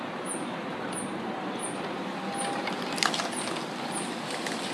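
Wind moving through the leaves of a mango tree, a steady rustling hiss. Over it, a high, thin chirp repeats evenly about every two-thirds of a second, and there is a sharp click about three seconds in.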